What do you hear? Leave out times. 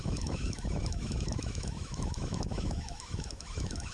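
Wind buffeting the microphone in a loud, gusty rumble while a spinning fishing reel is cranked in, with a faint high whine running underneath.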